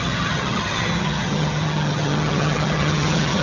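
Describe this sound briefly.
Kubota M-series farm tractor's diesel engine running steadily as the tractor works through a muddy paddy with a rear implement, growing louder as it comes close and passes.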